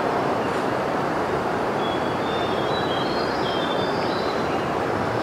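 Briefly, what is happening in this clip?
Forest ambience: a steady background hiss.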